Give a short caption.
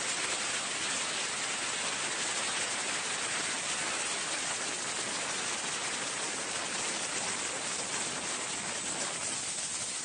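Corn mill machinery running.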